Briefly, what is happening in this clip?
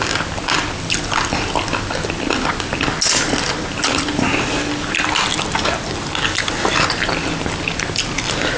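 Close chewing and biting of crisp fried tilapia, with fish bones being crunched: irregular short crunches and clicks.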